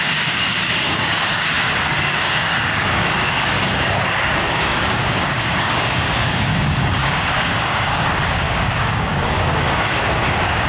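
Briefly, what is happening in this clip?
Frontier Airlines Airbus A320-family jet's engines spooling up to takeoff thrust.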